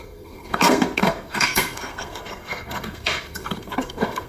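Hand-held stainless steel lemon squeezer being opened and handled, its hinged metal arms giving a few sharp clicks and clinks.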